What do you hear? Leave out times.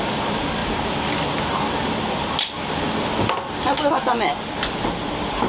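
Ramen shop kitchen clatter over a steady background of cooking noise, with scattered sharp knocks.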